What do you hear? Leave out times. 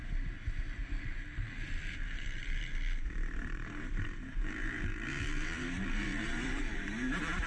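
KTM SX 150 two-stroke motocross bike's single-cylinder engine, heard from on board, revving up and dropping back again and again as the rider accelerates, shifts and backs off around the track.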